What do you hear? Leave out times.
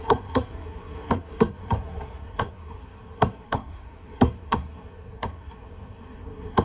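Hammer tapping home a nail that didn't go all the way in.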